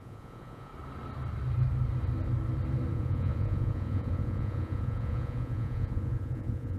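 ÖBB Railjet passenger train, led by an electric locomotive, passing at speed. A deep rolling rumble with a steady hum over it builds about half a second in, holds, and fades toward the end as the last car goes by.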